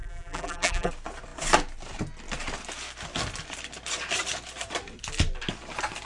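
Cardboard trading-card hobby box being torn open and handled, with foil-wrapped card packs sliding out: irregular crinkling, rustling and light knocks.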